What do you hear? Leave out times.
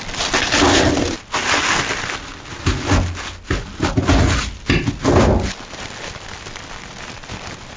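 Biscuits being crushed with a wooden rolling pin inside a plastic bag.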